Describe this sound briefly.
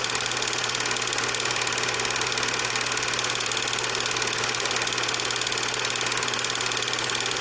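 8mm film projector running at a steady speed: an even mechanical whir over a constant hum that does not change at all.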